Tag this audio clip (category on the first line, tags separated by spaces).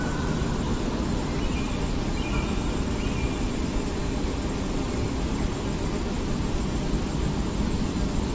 Soundscapes > Nature
artistic-intervention weather-data sound-installation Dendrophone field-recording alice-holt-forest nature data-to-sound raspberry-pi modified-soundscape natural-soundscape phenological-recording soundscape